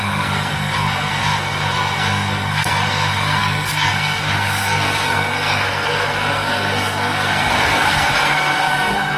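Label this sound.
blind motor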